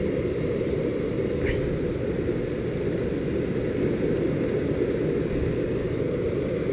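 Steady low rushing of flowing river water below a dam, even and unbroken, with two faint ticks about half a second and one and a half seconds in.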